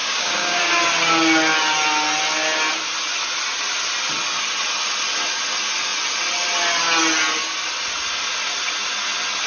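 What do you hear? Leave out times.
Angle grinder working steel bar.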